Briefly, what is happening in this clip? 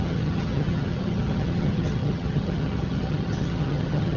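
Toronto streetcar running between stops.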